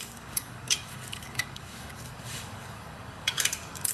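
A 1/4-inch ratchet with a 3/8 socket clicking in short spurts as the caliper cover's mounting nuts are tightened. There are a few single metallic clicks, a pause of about two seconds, then two quick runs of clicks near the end.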